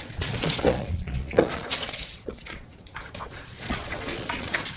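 Kittens playing: faint scattered scratches, taps and scuffles of small paws on a cardboard scratcher and a hard floor as they bat a toy about.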